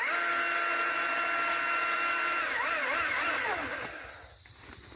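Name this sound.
pole saw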